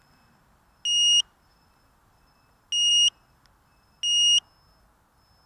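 Onboard piezo beeper of a crashed NightHawk 250 racing quadcopter, its motors stopped, sounding three short high-pitched beeps spaced about one and a half seconds apart.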